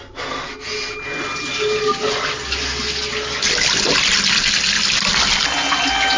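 Bathroom sink tap running with hands being washed under the stream; the water comes in loud about three seconds in.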